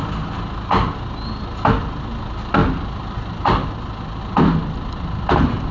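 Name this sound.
hydraulic jack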